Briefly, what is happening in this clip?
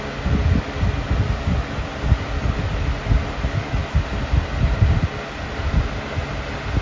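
Lasko 3723 Premium box fan running, a steady motor hum under the rush of its airflow. The air blast buffets the microphone in uneven low gusts.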